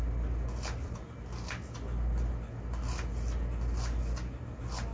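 Kitchen knife slicing an onion on a plastic cutting board: a handful of short, irregular cuts and taps of the blade on the board, over a low steady hum.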